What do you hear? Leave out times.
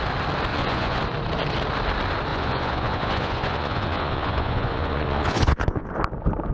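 Wind rushing past an onboard camera on a radio-controlled glider in flight.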